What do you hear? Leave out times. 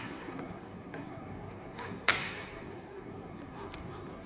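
Scattered light clicks and taps of thin laser-cut plywood model parts being handled and pressed out of their sheet, with a few longer scraping bursts.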